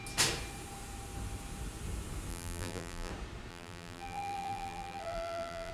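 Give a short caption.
Inside a Bombardier T-1 subway car: a steady low rumble of the train.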